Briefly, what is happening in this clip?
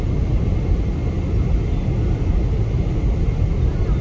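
Jet airliner cabin noise: the steady rumble of engines and airflow heard from a passenger seat.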